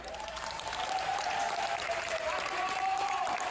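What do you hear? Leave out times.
Audience applauding steadily right after the final chord of a wind-band piece.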